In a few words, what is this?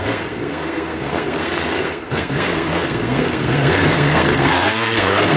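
dirt bike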